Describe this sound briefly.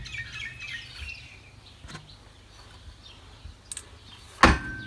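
Sharp metal knocks from the Boxford lathe's motor mount and mounting plate being handled.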